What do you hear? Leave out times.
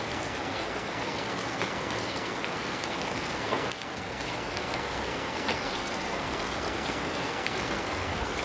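Steady rain falling and dripping onto garden plants, a dense even hiss speckled with individual drop ticks.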